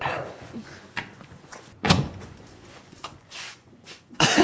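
A wooden door being handled, with a few thumps and knocks, the loudest about two seconds in, and a short burst of voice near the end.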